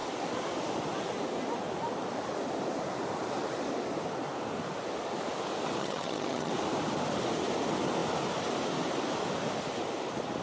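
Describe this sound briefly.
Ocean surf washing onto a beach.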